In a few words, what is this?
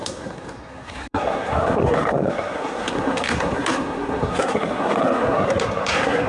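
skateboard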